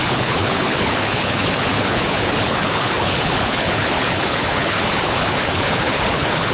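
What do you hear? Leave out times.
Steady rushing of a small waterfall.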